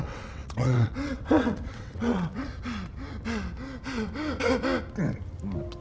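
A man's voice gasping in short, strained breaths, about three a second, without words.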